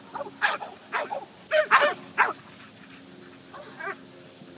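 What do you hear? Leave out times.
Cur stock dogs barking in short sharp bursts while working a bunch of cattle.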